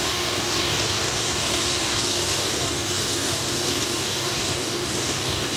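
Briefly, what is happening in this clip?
Freight train cars rolling past, with a steady loud rumble of wheels on rail and high-pitched wheel squeal from the curving mountain track.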